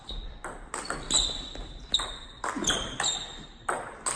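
Table tennis rally: the plastic ball clicking off the rackets and the table in quick back-and-forth, several hits a second, each with a short high ping.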